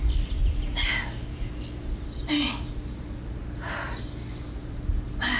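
A woman breathing hard during push-ups: four sharp breaths about a second and a half apart, over a faint steady hum.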